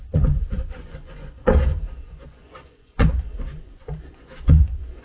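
A reclaimed wooden plank being set down and shifted on the wooden frame of a cellar staircase as a stair tread is test-fitted: four sharp wood-on-wood knocks about a second and a half apart, with scraping and rubbing between them.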